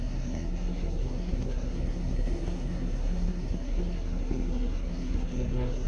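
LiAZ city bus engine running, a steady low rumble heard from inside the bus, with a short knock just before five and a half seconds in as the rumble swells slightly.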